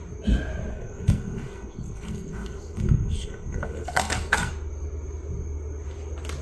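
Parts and hand tools being handled on a stripped outboard engine block: a few dull knocks and taps, then a quick cluster of sharp clicks about four seconds in as a plate is lifted off, over a steady low background hum.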